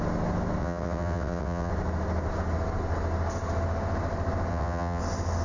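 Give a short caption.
Leyland Titan PD2 double-decker bus's diesel engine running steadily while under way, a deep, even drone heard from inside the upper deck, with a faint whine rising slightly in pitch.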